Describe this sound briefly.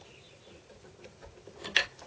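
Small bench metal lathe running and turning a metal crank release lever, with a steady motor hum and cutting hiss.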